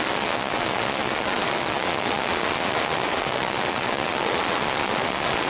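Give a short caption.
River rapids rushing.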